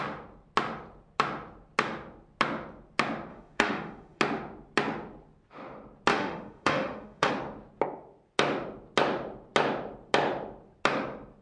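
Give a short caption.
Mallet striking a hand-made wooden peg (trenail), driving it into a timber-frame joint.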